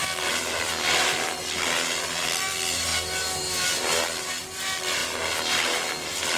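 XLpower Nimbus 550 electric RC helicopter flying 3D aerobatics: a steady motor and rotor whine, with a rushing swoosh from the main rotor blades about once a second as it flips and changes pitch.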